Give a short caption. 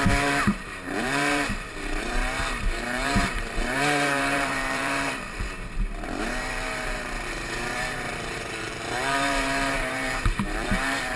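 Small dirt bike engine revving up and down over and over as the rider works the throttle around the track, with a few sharp knocks.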